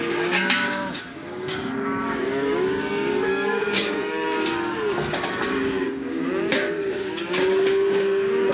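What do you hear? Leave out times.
Cattle crowded in a branding chute bawling, many calls overlapping one another without a break, with a few sharp knocks among them.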